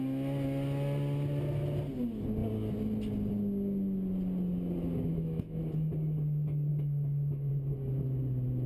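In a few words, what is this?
car engine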